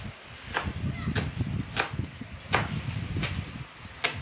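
Kitchen knife chopping vegetables on a cutting board: seven sharp strokes, about one every two-thirds of a second. A low rumble runs under the middle strokes.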